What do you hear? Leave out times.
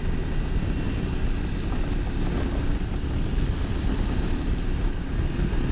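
Honda CRF300L Rally's single-cylinder engine running as the bike rides along, under a heavy low rumble.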